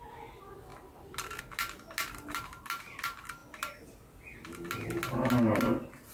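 A red plastic toy pistol being handled: a quick run of sharp plastic clicks, a short scraping rub about four and a half seconds in, then a few more clicks near the end.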